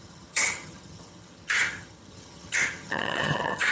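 Four finger snaps, about one a second, made by hands snapping at the high, side and low points of an arm-coordination exercise.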